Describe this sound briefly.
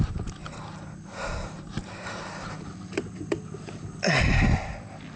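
Thumps and knocks on the fiberglass deck of a small skiff while a freshly caught snapper is handled.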